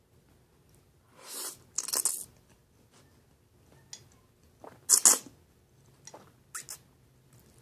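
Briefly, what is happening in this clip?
Spaghetti being slurped and chewed close to the microphone.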